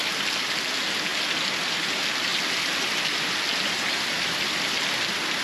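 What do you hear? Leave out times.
Heavy rain pouring down in a dense, steady hiss.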